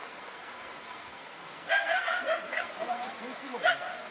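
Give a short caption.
A small stray dog, trapped in a ravine and frightened, yelping and barking in short high calls.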